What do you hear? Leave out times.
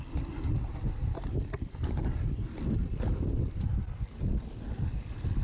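Mountain bike riding fast down a dirt forest trail: tyres rumbling over the ground and wind buffeting the camera microphone, with frequent rattles and knocks as the bike goes over bumps.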